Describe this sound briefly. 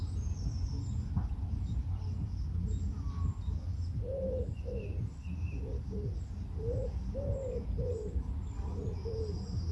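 Birdsong.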